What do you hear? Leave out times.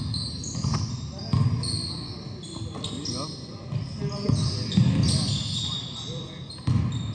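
Pickup basketball game on a hardwood gym court: the ball bouncing on the floor, sneakers squeaking, and players' voices calling out, all echoing in a large hall.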